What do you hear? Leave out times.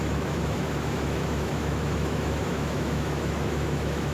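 Sightseeing boat's engine droning steadily as the boat cruises, under a constant rush of water and wind.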